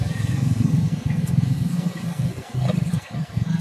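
A low rumble that rises and falls in level.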